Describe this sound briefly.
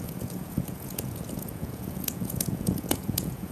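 Wood campfire burning: a steady low rush of flame under frequent sharp crackles and pops from the burning sticks.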